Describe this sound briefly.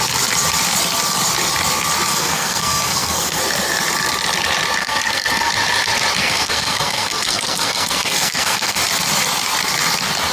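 Battery-powered Lego train running along plastic track, its small electric motor whining steadily over a fast rattle of wheels on the track.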